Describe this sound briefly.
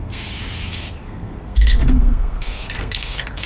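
Aerosol spray paint can spraying in repeated hissing bursts of varying length, a short pause between each.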